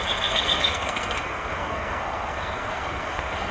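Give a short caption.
Eurasian wrynecks singing.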